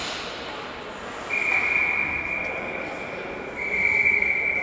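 A long, steady high-pitched tone starts about one and a half seconds in and holds on, growing louder just before the end.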